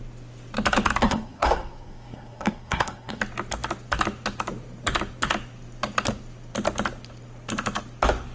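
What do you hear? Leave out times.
Computer keyboard typing in short bursts of sharp keystrokes.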